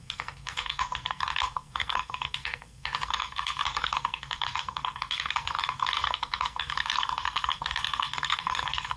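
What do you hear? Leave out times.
Typing on a YMDK Wings hotswap mechanical keyboard with lubed Kailh Box Cream linear switches, PBT keycaps and a sorbothane-damped aluminum case.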